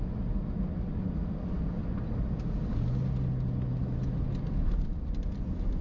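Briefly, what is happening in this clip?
A car driving, heard from inside the cabin: steady engine and road noise, a low rumble whose engine note shifts now and then.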